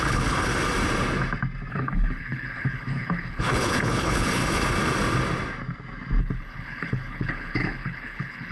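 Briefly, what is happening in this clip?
Motocross bikes running on a dirt track, engines droning at varying loudness.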